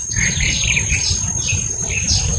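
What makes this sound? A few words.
birds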